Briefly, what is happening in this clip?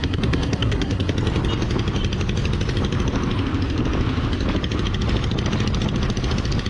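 Steady road noise from a vehicle travelling through city traffic: engine and tyre noise with wind rumbling on the microphone.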